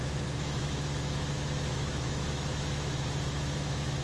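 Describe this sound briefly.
A high-wing light aircraft's engine and propeller running steadily in flight, heard from inside the cabin as an unbroken low drone with a steady rush of air.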